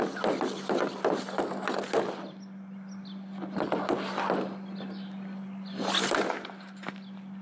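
Hockey stick handling a puck on a hard shooting surface: rapid clacks of the puck against the blade, with the blade scraping across the surface. A shorter flurry of taps comes about three and a half seconds in, then one harder hit about six seconds in as the puck is shot.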